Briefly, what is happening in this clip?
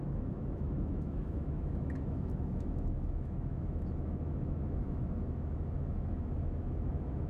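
A car driving at steady speed on a motorway: a continuous, even low rumble of engine and road noise with no change in pace.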